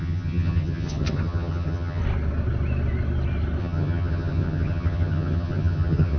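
Four-wheel-drive vehicle's engine running with a steady low hum, with a few faint chirps and a brief click above it.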